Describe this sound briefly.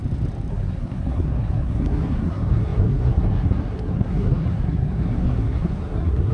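Steady low rumble of wind buffeting the microphone of a moving e-bike rider, with the ride's road noise underneath.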